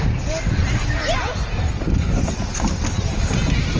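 A child sliding down a playground slide: a low rumble with irregular bumps as clothing and shoes rub and knock on the slide, loudest about two seconds in, mixed with handling noise on the microphone.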